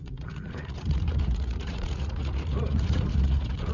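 Heard from inside a car driving in pouring rain: a steady low road and engine rumble with the hiss of tyres on wet pavement and rain on the windshield, getting louder about a second in.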